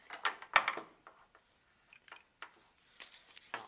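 Metal Bunsen burner being handled and set down on a lab benchtop: a cluster of knocks and clinks in the first second, the loudest a sharp knock just under a second in, then a few faint clicks and a last knock near the end.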